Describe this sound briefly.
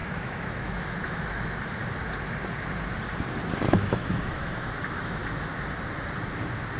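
Steady rain falling, an even hiss with a low rumble beneath.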